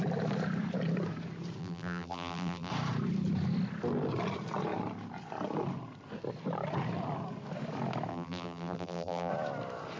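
Lions growling and snarling in a group at a small kill. The growls come in irregular bouts, loudest about two and a half to three and a half seconds in.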